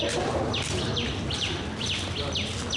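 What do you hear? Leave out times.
Birds calling outdoors.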